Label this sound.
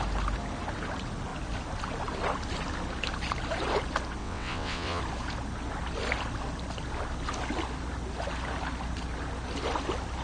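lapping waves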